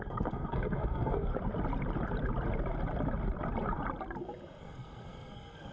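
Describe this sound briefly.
Scuba diver's regulator exhaust bubbling underwater.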